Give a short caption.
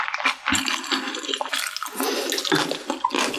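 A person chewing food, with wet smacking and crunching and many small mouth clicks.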